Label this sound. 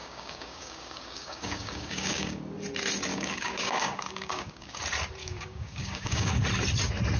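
cabbage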